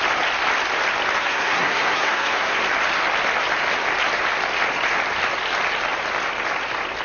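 A large audience applauding: dense, steady clapping that eases off slightly near the end.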